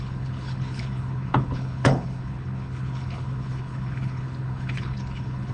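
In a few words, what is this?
tap water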